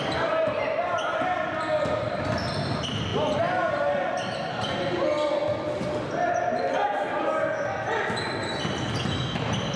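Live youth basketball game in a large gym: a basketball bouncing on the hardwood court under a steady mix of indistinct voices from players and spectators, echoing in the hall.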